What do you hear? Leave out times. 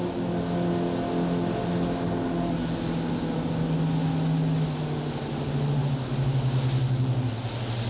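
Yamaha outboard motor running hard, pushing the boat at speed, a steady drone over rushing water and wind.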